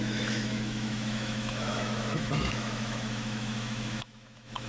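Steady machine hum made of several even tones, with a faint short knock about two and a half seconds in; the hum cuts off suddenly about four seconds in.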